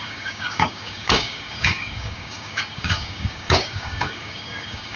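Football being kicked and trapped: irregular sharp thuds of foot on ball, the strongest about a second in and just before three and a half seconds in, with fainter taps between.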